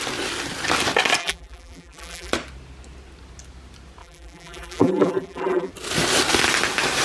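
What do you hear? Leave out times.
Bubble wrap and plastic packaging crinkling and rustling in irregular bursts as groceries are pulled out of a cardboard box, with several sharp knocks from tubs and packets being handled.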